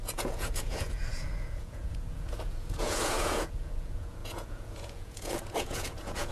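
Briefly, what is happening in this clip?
Chef's knife cutting through the crisp baked crust of a potato-filled börek on a wooden board: crust crackling in small crunches with short scrapes of the blade.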